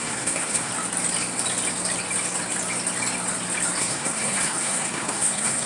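Aquarium water circulating: a steady trickle with small scattered bubbling pops over a low, even hum from the tank's equipment.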